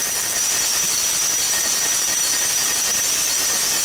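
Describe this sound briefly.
Temple aarti din: a continuous clangour of many ringing bells and percussion, so loud that the recording is overloaded into an unbroken steady roar.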